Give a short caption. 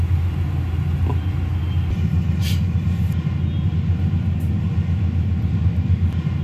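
Steady low rumble of a running cooktop.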